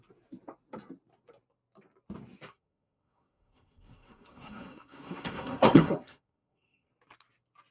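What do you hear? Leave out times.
Handling noises: a scatter of small knocks and clicks.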